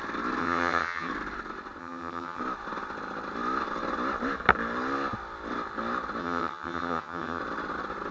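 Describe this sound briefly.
Enduro dirt bike engine being ridden off-road, its pitch rising and dropping back again and again as the throttle is worked, with the bike clattering over rough ground and a few sharp knocks.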